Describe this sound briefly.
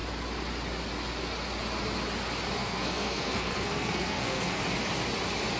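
O gauge three-rail model train, a steam locomotive with passenger cars, running on metal track: a steady rumble of wheels and motor that grows a little louder.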